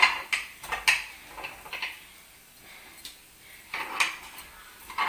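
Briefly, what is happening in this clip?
A small metal spoon clinking and scraping against a paniyaram pan and a steel bowl as fried bondas are lifted out and dropped in, in short irregular clusters of clinks.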